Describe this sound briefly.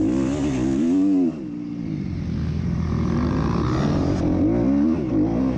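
2012 Kawasaki KX250F's four-stroke single-cylinder engine, heard from on board, revving up and falling back again and again as the bike is ridden hard on a motocross track.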